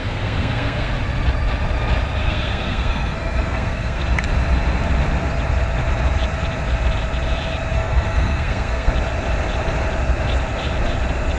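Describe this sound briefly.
Harley-Davidson LiveWire electric motorcycle under way.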